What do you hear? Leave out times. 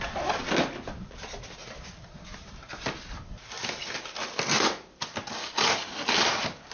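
A large cardboard box being cut open with a blade and its flaps pulled apart: irregular scraping and rubbing of cardboard with sharp knocks.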